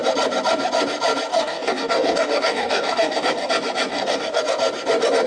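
Square file rasping back and forth through a drilled hole in a wooden board in quick, steady strokes, squaring off the round hole.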